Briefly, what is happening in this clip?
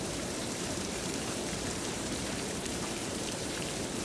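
Steady hiss and patter of water from jumping-water fountain jets falling onto a pool and wet ground.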